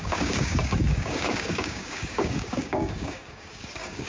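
Thin plastic bag crinkling and rustling as it is pulled off an air fryer, with a few sharp clicks and low handling thuds; it dies down about three seconds in.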